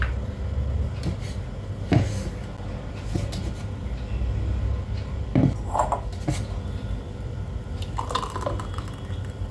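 A plastic blender jar and its lid handled on a countertop, with two sharp knocks and a few small clatters. Near the end, blended watermelon juice pours from the jar into a glass.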